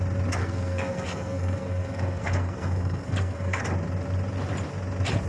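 Komatsu long-arm excavator working, its diesel engine running steadily with a low drone and a steady hydraulic whine. Irregular sharp clanks come every half second to second as the bucket works the embankment slope.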